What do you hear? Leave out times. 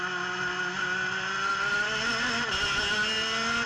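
Superkart's twin-cylinder two-stroke engine at full racing effort, with wind rushing past.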